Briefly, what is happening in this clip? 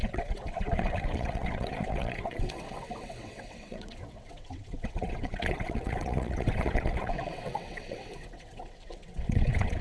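A scuba diver breathing through a regulator underwater: bubbles burbling out in surges on each exhale.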